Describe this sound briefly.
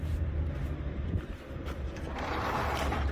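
Semi truck engine running with a steady low rumble.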